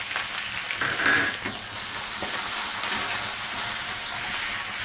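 Sliced onions sizzling in hot refined oil in a kadhai, freshly added, with a steady frying hiss and intermittent scrapes of stirring through them.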